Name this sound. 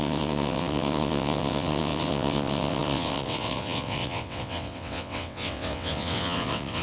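car engine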